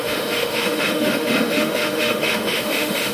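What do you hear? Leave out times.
AMI 9-2500 closed orbital welding head fusion-welding a tube: a steady hum from the welding equipment.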